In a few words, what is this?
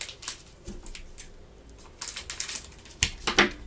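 card pack wrapper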